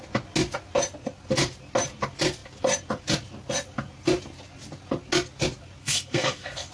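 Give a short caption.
Kitchen knife chopping garlic on a wooden cutting board.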